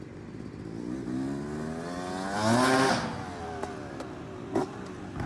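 Freestyle motocross bike's engine revving hard as it accelerates, its pitch climbing to a loud peak about three seconds in and then falling away. A few sharp knocks follow near the end.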